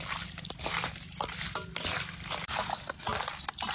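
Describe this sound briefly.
Hands mixing raw, freshly washed chicken pieces with turmeric powder: a string of irregular wet smacks and clicks as the meat is turned over.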